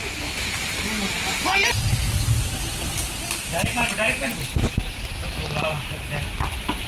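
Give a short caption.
Boys shouting and calling out in short bursts during a game of football on a dirt yard, with a few sharp knocks of a rubber ball being kicked.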